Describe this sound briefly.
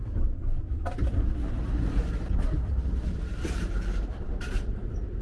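Amtrak Empire Builder train running at speed, heard from inside while passing between cars.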